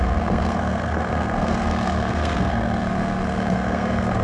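Steady drone of a small engine running on a fishing boat, with a few faint clicks and knocks.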